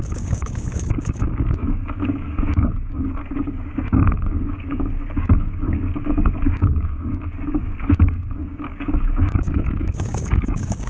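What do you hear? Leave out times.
Kayak paddle blades dipping and splashing in sea water stroke after stroke, with wind buffeting the microphone.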